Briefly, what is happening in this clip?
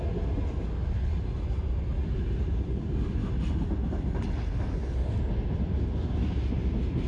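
Freight train passing on the neighbouring track: a steady, loud rumble with the clatter of its wheels over the rail joints.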